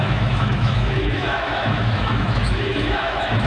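A basketball being dribbled on a hardwood arena court, over the steady murmur of an arena crowd.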